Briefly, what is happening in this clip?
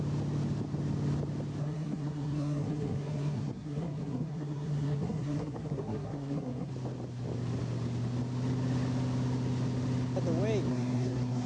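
Motorboat engine running steadily while towing a water skier, heard from on board with wind buffeting the microphone.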